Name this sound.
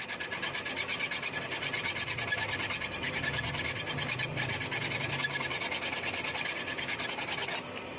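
file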